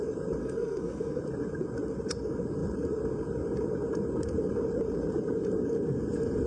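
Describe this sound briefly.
Muffled underwater rumble picked up by a camera submerged in a waterproof case.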